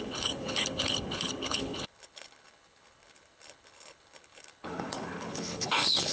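Metal tweezers clinking and tapping against small watch movement parts in a dish of cleaning fluid: a quick run of light, ringing clinks. Then about three seconds of dead silence, followed by faint ticks and a short chirping tone near the end.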